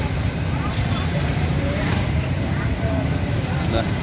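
Street traffic: motorcycle and other vehicle engines running in a steady low rumble, with faint voices in the background.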